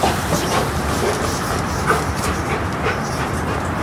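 Rottweiler's breathing and mouth sounds as it plays with a rubber dental chew toy, with a brief high note about two seconds in.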